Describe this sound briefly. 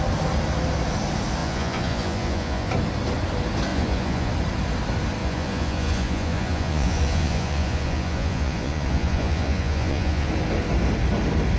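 Freight train of open-top coal wagons rolling past close by: a steady low rumble of wheels and running gear on the rails, swelling and easing a little as the wagons go by.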